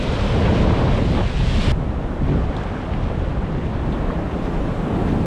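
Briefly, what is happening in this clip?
Ocean surf washing up and against a rocky shore ledge, with wind buffeting the microphone.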